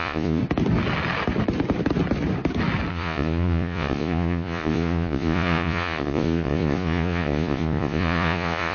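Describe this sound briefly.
Fireworks display going off in quick succession: a dense run of bangs.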